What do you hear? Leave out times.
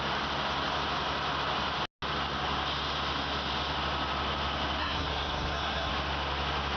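Passenger train moving slowly past at close range, with a steady rumble and a low engine hum.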